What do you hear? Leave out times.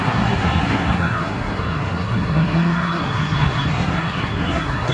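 Steady outdoor background noise with a low rumble and faint, indistinct voice-like murmur.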